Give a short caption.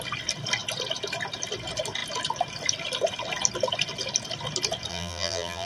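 Aquarium water trickling and splashing steadily, a dense patter of small drips.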